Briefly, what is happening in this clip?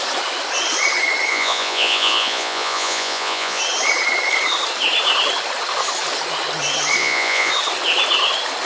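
Shallow stream rippling steadily over rocks.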